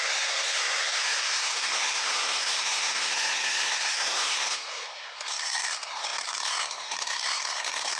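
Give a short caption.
Super modified two-wheel-drive pulling-truck engines, exposed supercharged V8s, revving hard.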